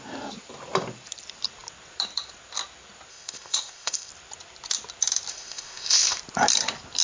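Ratchet wrench clicking as a spark plug is turned and tightened with a spark plug socket deep in its well. Single sharp clicks come at first, then from about halfway the clicks come in dense, quick bursts of back-and-forth strokes.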